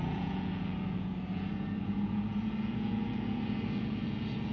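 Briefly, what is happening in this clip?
Diesel engine of an ASLAV eight-wheeled armoured vehicle running steadily.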